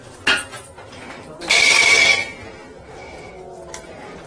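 Clinks and a loud scrape as a flexible-shaft drain-cleaning cable and its metal reel frame are handled. The scrape comes about two seconds in and lasts under a second, with a brief squeak in it.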